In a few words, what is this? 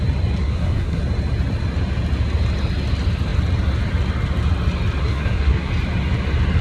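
vehicle engine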